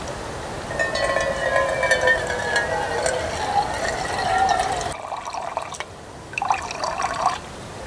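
Water running from a hose into a mug, its ringing pitch rising a little as the mug fills; it cuts off about four and a half seconds in, and a second, shorter run of water follows near seven seconds.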